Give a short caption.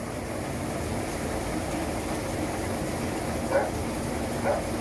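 Brush-roller onion peeling machine running, a steady hum under the rush of its water spray.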